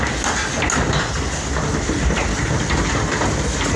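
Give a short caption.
Hailstorm with golf-ball-size hail: a steady hiss of falling hail and rain, broken by sharp cracks of single stones striking.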